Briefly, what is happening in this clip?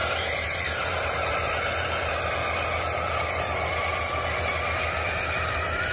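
Electric drive motors and gears of a radio-controlled model construction vehicle whining under a steady low hum.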